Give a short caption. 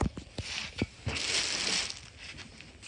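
Handling noise from a hand-held camera being carried while walking.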